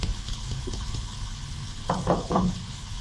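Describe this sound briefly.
Chopped onions sizzling in hot oil in a non-stick frying pan as they fry to brown, stirred with a wooden spatula that knocks against the pan in short clusters.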